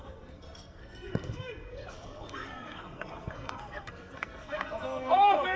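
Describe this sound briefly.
Football players shouting calls across the pitch: scattered voices.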